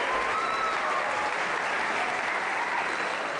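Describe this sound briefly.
A hall full of schoolchildren applauding, with a few voices over the clapping.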